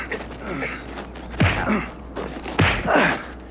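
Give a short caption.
Sounds of a fistfight on a straw-covered barn floor.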